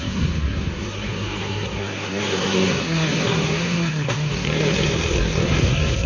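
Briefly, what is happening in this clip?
Dirt bike engine running under throttle as the motorcycle rides past on a dirt track.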